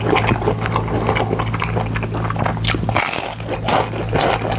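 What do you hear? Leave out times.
Close-miked crunching and chewing of crispy fried seaweed chips (gim-bugak), many crisp crackles in quick succession, over a steady low hum.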